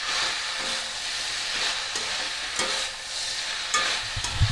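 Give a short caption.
Roti strips and vegetables sizzling as they are stir-fried in a metal kadai, with a metal spoon scraping and clinking against the pan.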